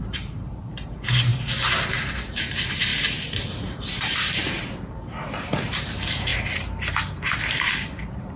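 A US one-dollar bill rustling and crinkling as it is folded and creased by hand, in short irregular bursts with a few light clicks.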